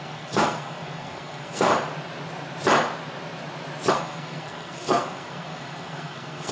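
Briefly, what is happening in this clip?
Kitchen knife chopping through a white root vegetable down onto a plastic cutting board.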